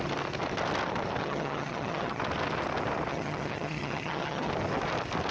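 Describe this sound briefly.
Motorcycle engines running close by as the bikes ride along together, with heavy wind buffeting the microphone.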